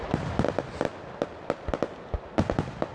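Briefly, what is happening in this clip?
Aerial fireworks display.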